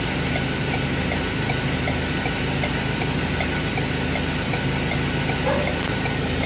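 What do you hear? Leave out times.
Ford Everest's turn-signal indicator ticking steadily over a low steady hum.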